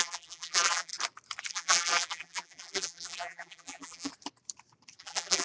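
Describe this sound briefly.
Plastic-and-foil trading card pack being torn open and crinkled by hand.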